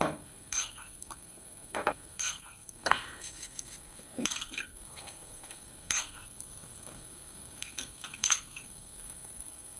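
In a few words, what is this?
crickets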